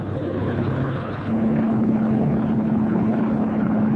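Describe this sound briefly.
Propeller aircraft engines droning as a plane flies overhead.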